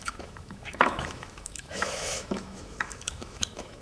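Close-up mukbang eating sounds: chewing and crunching a mouthful of spicy chatpate, with small clicks throughout and one sharp click about a second in.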